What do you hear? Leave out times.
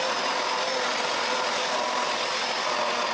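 Small corded McCulloch electric chainsaw running steadily as it cuts shallow grooves into a wooden board.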